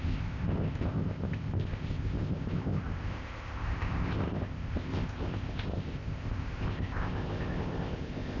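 Heavy wind rumble on the camera microphone over rushing river water, with irregular splashes of paddles dipping alongside an inflatable raft.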